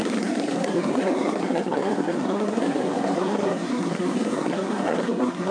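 Steady running noise of a moving road vehicle, with wind buffeting the microphone.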